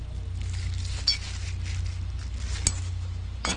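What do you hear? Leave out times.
Indoor shop room tone: a low steady hum with about six short, sharp clicks scattered through it.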